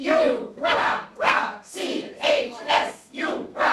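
A group of women chanting a school cheer in unison, "C-H-S, U, rah rah", with about two shouted syllables a second.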